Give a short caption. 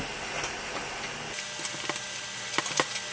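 Wooden spoon stirring thick cake batter in a plastic mixing bowl: irregular soft taps and scrapes of the spoon against the bowl's sides.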